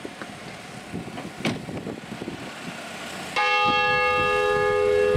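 A single stroke of a church bell about three seconds in, ringing on and slowly fading: a funeral toll as the hearse reaches the church. Before it, a sharp knock about one and a half seconds in.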